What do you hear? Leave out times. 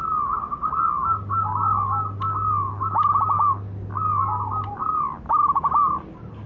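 Zebra doves (perkutut) calling.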